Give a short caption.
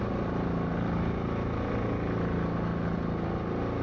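ATV engine running steadily at cruising speed during a ride, its drone holding an even pitch and level throughout.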